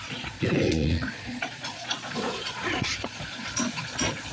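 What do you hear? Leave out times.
A puri deep-frying in hot oil in an aluminium kadai, sizzling and bubbling. A metal spoon scrapes and taps against the pan as it presses the puri down.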